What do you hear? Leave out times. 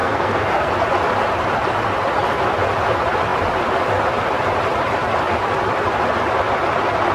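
Running water: a steady, even rush with no separate splashes or drips.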